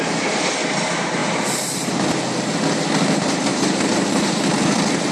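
Evolution circular saw cutting through the sheet-metal body of a box truck: a steady, loud cutting noise that turns into a rough, rapid chattering about two and a half seconds in.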